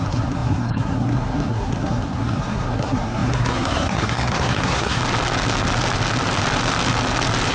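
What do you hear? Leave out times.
Heavy rain falling on a moving car, heard from inside the car along with tyre and road noise.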